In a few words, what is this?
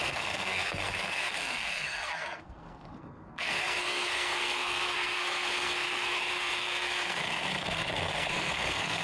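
chainsaw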